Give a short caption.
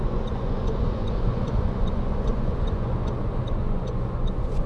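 Cabin noise of a 2013 Audi Q3 2.0 TDI four-cylinder diesel on the move: a steady engine drone under tyre noise on a wet road.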